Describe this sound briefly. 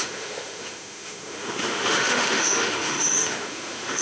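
Model railway goods wagons running past on a curve of track.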